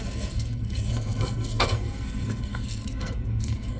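Handling sounds of a metal muffin pan covered in plastic wrap being settled on a wire rack: a sharp knock at the start, another just under two seconds in, and a few faint clicks and rustles, over a low steady hum.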